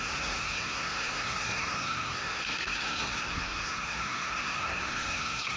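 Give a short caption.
City street traffic heard from a bicycle: cars passing and accelerating, with engines rising in pitch, over road and wind noise.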